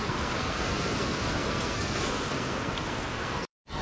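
Ocean surf washing and breaking over the rock ledge, mixed with wind buffeting the microphone, as a steady rush. The sound drops out completely for a moment near the end.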